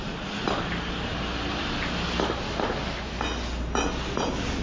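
Footsteps on hard pavement at a walking pace, each step a sharp click, over a steady low street rumble.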